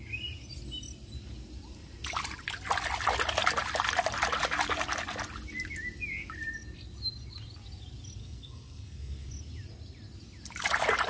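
A hand swishing and splashing water in a bucket while washing a toy egg: a spell of splashing of about three seconds, then a shorter one near the end. Birds chirp faintly in the quieter stretch between.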